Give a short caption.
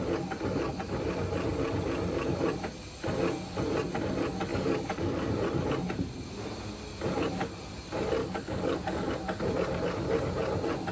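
Industrial sewing machine stitching through a suede boot upper, running in fast, even stitching runs that stop briefly a few times, over a steady hiss.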